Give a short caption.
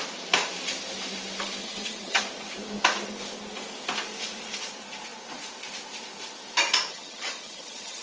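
Food sizzling in a frying pan, with a spatula scraping and knocking against the pan at irregular intervals.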